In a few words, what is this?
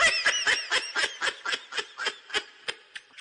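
laughter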